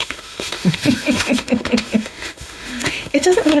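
Cardboard pen box being shaken to free a tightly fitted pen, with scattered light knocks, while a woman makes a quick run of short voiced sounds in the first half.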